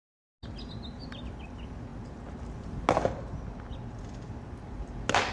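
A baseball smacking into a leather glove twice during a pitching bullpen session: a sharp pop about three seconds in, and a louder one near the end.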